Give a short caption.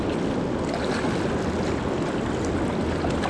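Steady rush of fast river current running over rapids.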